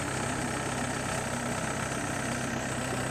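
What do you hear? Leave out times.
Yanmar B7 hydraulic excavator's diesel engine running steadily as the arm and bucket dig and clear brush.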